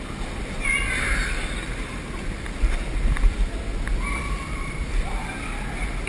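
Low rumble and wind buffeting on a bicycle head-cam while riding over cobblestones, with a few faint brief higher-pitched sounds about half a second in and again around three and a half seconds in.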